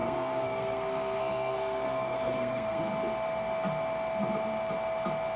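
Steady electrical hum with a constant high-pitched whine, unchanging throughout; faint low notes come and go beneath it. No welding arc is heard.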